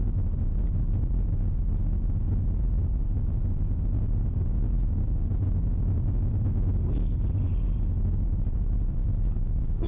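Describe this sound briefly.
A car driving, heard from inside the cabin: a steady, loud low rumble of road and engine noise.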